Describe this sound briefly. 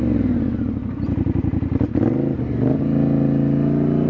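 An engine runs steadily.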